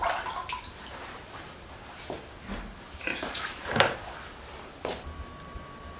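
Scattered small splashes and drips of water in a foot-soaking basin, mixed with cloth rustling as a towel is handled; the loudest splash comes about three and a half seconds in.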